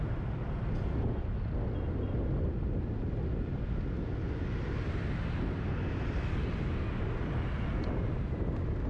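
Steady wind rumble on the microphone with road noise from a moving vehicle riding through city traffic.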